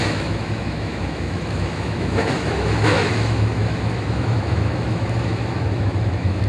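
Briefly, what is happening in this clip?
A pack of dirt late model race cars' V8 engines running at low throttle as the field rolls in formation.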